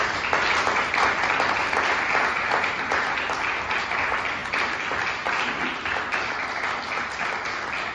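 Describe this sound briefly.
Audience applauding.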